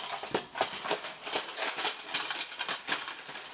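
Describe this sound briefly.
A cardboard box being slit open with a knife and pulled apart: scraping and tearing cardboard with many sharp knocks and clinks as bagged small plastic game parts are handled.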